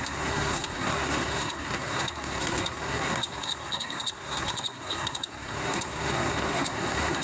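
Jeep Wrangler engine idling while its serpentine belt squeaks in repeated short high chirps, several a second. The owner traces the squeal to the power steering pump pulley, which squeals when lined up straight; he suspects it was pressed onto the pump not quite right.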